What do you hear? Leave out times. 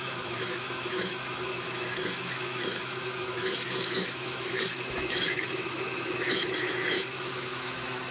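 Oster countertop blender motor running steadily, puréeing a thick ancho chile salsa.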